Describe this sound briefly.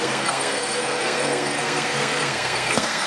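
Dyson Ball Animal 2 upright vacuum cleaner running on max over a deep-pile carpet: a loud, steady rushing noise with a high whine.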